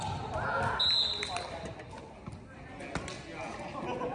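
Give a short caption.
Volleyball play in a gym: a ball being struck and thudding on the hardwood floor again and again, with players' voices calling out in the echoing hall.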